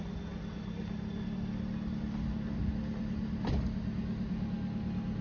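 Steady low rumble of a running vehicle, with a single sharp knock about three and a half seconds in.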